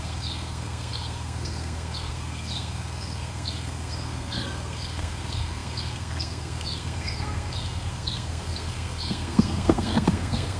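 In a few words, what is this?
bird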